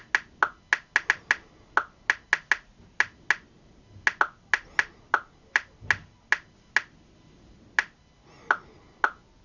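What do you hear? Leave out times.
Typing on an iPad's on-screen keyboard.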